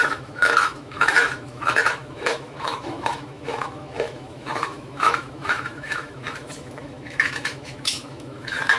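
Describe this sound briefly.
Close-miked crunching and chewing of a hard roasted clay lump.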